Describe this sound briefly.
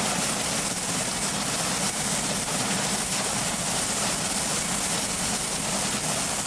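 Westland Sea King helicopter's twin turboshaft engines and main rotor running at close range, a steady loud rush with a thin high whine.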